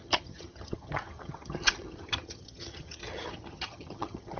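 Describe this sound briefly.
Chewing and lip-smacking of a person eating rice with dal and stuffed bitter gourd by hand, with many sharp wet clicks. There is also the sound of fingers mixing and gathering rice on a steel plate between mouthfuls.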